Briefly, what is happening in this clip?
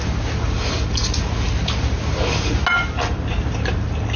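Eating utensils clicking and clinking against dishes: scattered light taps.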